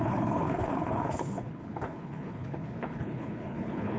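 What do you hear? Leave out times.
A nearby engine runs steadily with a fast, even pulse.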